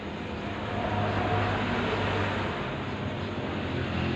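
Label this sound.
engine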